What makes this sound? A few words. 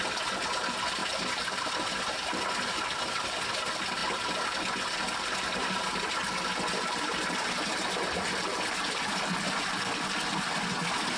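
stream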